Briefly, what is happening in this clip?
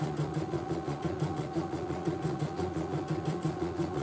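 CNY E900 computerized embroidery machine stitching a test design: a steady, rapid needle rhythm over the hum of its motor.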